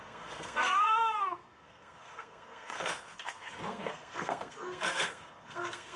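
A cat suspected of having rabies gives one loud, drawn-out yowl about half a second in, its pitch rising and then falling. This is followed by a run of knocks and scrapes as it moves about inside a plastic pet carrier.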